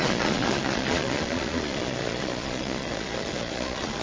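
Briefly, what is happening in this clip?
A CSX freight train's empty coal hopper cars rolling past at track speed on welded rail: a steady rumble of steel wheels on the rails.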